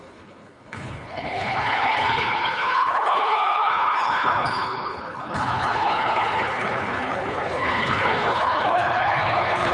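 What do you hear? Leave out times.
Indoor basketball game in a large echoing hall: many voices shouting and chanting almost without pause over the thuds of a basketball bouncing on a wooden court.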